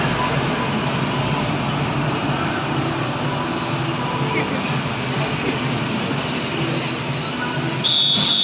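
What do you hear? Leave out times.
Busy indoor theme-park ambience: a steady din of crowd voices mixed with the rumble of running ride machinery, echoing in a large hall.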